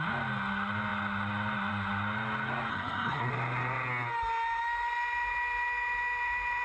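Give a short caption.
Pro Boat Voracity RC speedboat's motor whining at speed over the hiss of rushing water and spray, with throttle changes.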